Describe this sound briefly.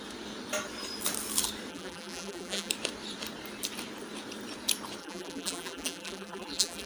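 Close-up eating sounds of panta bhat, rice soaked in water: fingers squishing the wet rice in a steel bowl, and chewing and smacking, with scattered short clicks over a steady low background noise.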